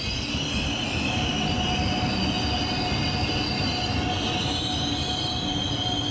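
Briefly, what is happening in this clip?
Korail 311000-series Line 1 electric commuter train running slowly along the platform: a steady rumble from the cars, with high-pitched wheel squeal ringing on several steady tones over it.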